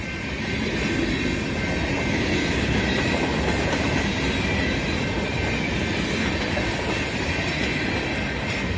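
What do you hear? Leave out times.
Freight train cars (covered hoppers, boxcars and tank cars) rolling past: steady clatter of steel wheels on the rails, with a thin high wheel squeal over it and an occasional sharp clank.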